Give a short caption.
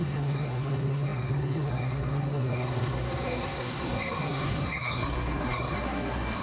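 EMD F40PH diesel locomotive and bilevel commuter coaches approaching and rolling past, growing steadily louder as the train draws near.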